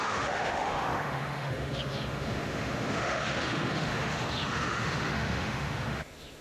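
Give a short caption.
Outdoor ambience of a rushing noise that swells and fades.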